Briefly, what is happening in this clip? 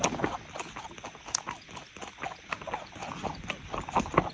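Tabby cat suckling from a small baby bottle.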